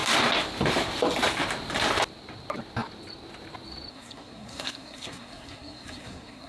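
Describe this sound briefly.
Masking paper and tape crinkling and tearing as they are peeled off a truck grille and balled up by hand.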